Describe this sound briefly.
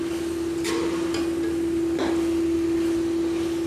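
A slotted metal spoon stirring thick curry gravy in an aluminium pot, with a few short knocks and scrapes of the spoon against the pot. A steady low hum runs underneath.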